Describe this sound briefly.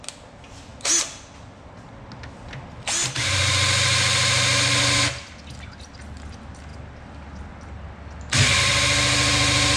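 Cordless drill turning an oil-pump priming tool to pump oil through a freshly rebuilt V8 and prime it before first start. It runs at a steady pitch in repeated stretches.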